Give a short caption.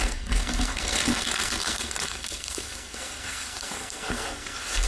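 Cardboard box being opened and a plastic-wrapped rolled canvas slid out of it: cardboard scraping and plastic crinkling.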